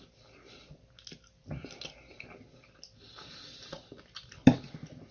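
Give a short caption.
A person chewing and biting mouthfuls of chicken stir fry with vegetables, with irregular wet mouth clicks and soft breaths.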